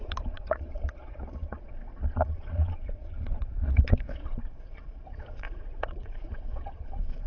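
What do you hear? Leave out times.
Water sloshing and splashing against a camera at the surface of a river pool, with many sharp slaps, over the steady rush of a waterfall.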